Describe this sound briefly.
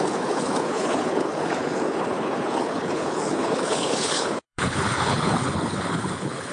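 Wind rushing over the microphone on open water, with waves splashing, as a steady noise.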